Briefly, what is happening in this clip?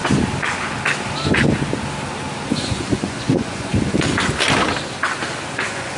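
1975 Oldsmobile Delta 88's power convertible top being lowered.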